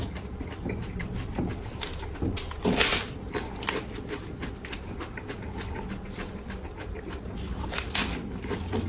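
Leaves torn from a head of raw lettuce and crunched while being eaten: irregular crisp snaps and chewing, loudest about three seconds in and again near the end.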